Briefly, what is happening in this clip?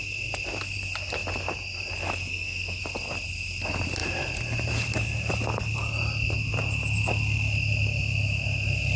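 Crickets chirring in a steady high-pitched chorus, with scattered faint clicks.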